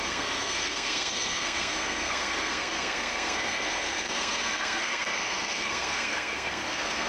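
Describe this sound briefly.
A helicopter's turbine engines running steadily on the ground, ahead of lift-off: a constant high whine over a steady rush of engine and rotor noise.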